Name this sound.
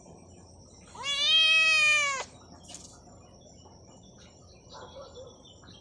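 cat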